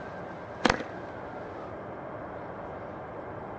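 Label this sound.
model engine propeller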